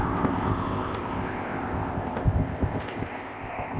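Wind buffeting a handheld phone microphone in irregular low gusts, over a steady rush of street traffic.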